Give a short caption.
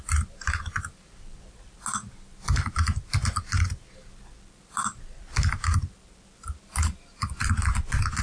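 Computer keyboard being typed on, faint keystrokes in short bursts with brief pauses between them.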